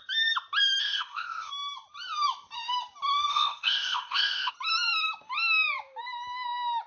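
English Springer Spaniel puppy, 7–8 weeks old, crying in a crate: a rapid run of high yelps, about two a second, each dropping in pitch at the end, turning into longer, steadier howls near the end. It is a puppy protesting at being shut in a crate on its own for time-out.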